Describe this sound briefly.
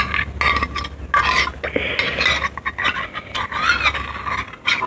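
Metal spoon scraping and clinking against a stainless steel measuring cup as thick glue is scraped out into a bowl.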